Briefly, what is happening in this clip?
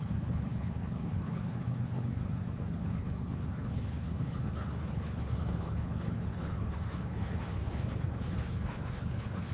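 Loaded centerbeam flatcars of a freight train rolling past steadily, their wheels running on the rails in a continuous loud roar.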